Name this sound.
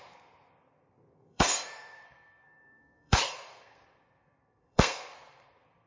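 revolver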